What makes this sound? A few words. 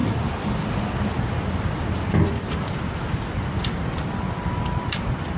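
typewriter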